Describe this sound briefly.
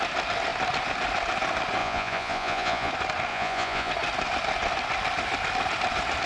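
Lego 9V train running along its track: a steady motor whine over a continuous rattle of wheels on the rails.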